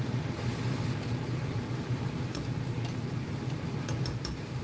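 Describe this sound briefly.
Pork pieces frying in a nonstick pan with a steady sizzle, while a slotted spatula scrapes and taps against the pan in scattered clusters of clicks. A steady low hum runs underneath.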